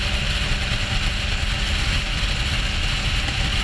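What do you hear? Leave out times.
Motorcycle cruising at steady highway speed: a continuous rush of wind and road noise over the engine's hum, which rises and falls a little in pitch now and then.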